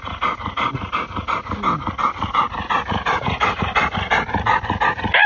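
Coon dog panting hard and fast, about six pants a second, with a faint thin whine running under it. A short, high whine falls sharply near the end.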